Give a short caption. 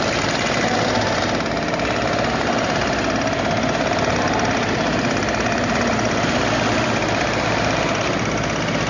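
Concrete breakers hammering continuously and rapidly on reinforced concrete, with machine engines running underneath.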